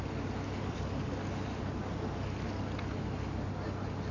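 Steady low drone of a boat's engine underway, with water rushing and wind noise on the microphone.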